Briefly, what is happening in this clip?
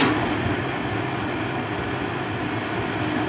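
Komatsu PC120-5 hydraulic excavator running as it digs and loads soil into a dump truck.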